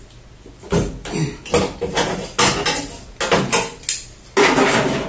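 Knocks and clatter of a tumble dryer's dented sheet-metal top panel being worked by hand with a wooden block to straighten it: about ten sharp knocks, the last and longest near the end.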